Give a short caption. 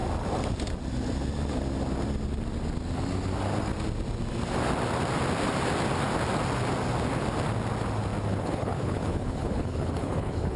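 Wind rushing over the microphone of a moving Honda CBR954RR sport bike, its inline-four engine running underneath.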